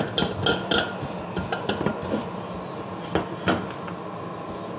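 Stainless-steel dome cap of a range-hood filter plate clinking and tapping as it is handled and fitted into place: three quick light metallic taps within the first second, a few softer ones after, and another sharp tap about three and a half seconds in.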